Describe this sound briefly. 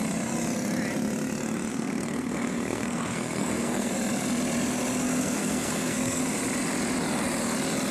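Several small racing-kart engines running at speed as a pack of karts goes through the turn. Their high whines rise and fall in pitch as karts pass close by and accelerate away, over a steady lower engine note.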